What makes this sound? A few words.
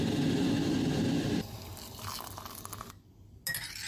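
liquid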